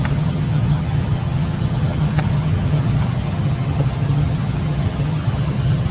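Steady outdoor rushing noise with a low rumble that eases off slightly, and two faint ticks in the first few seconds.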